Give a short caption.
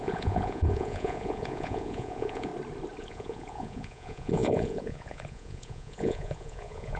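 Muffled sea water heard by a camera held underwater, with sloshing and gurgling as a swimmer strokes and kicks nearby.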